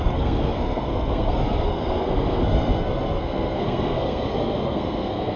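Ocean surf breaking and washing over a rock ledge: a steady rush of white water, with wind buffeting the microphone.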